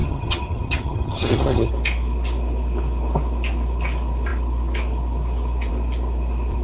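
A man chewing a mouthful of beef offal soup close to the microphone: scattered soft wet clicks and smacks, over a steady low hum.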